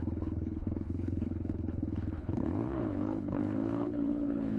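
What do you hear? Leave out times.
Benelli TNT 125's single-cylinder engine revved hard and eased off again and again under the throttle, its pitch climbing and falling in three big swells, as the rider tries to lift the front wheel for wheelies.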